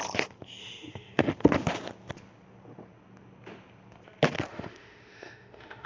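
Plastic Lego bricks clicking and clattering as they are handled, in three short bursts: at the start, around two seconds in and around four and a half seconds in.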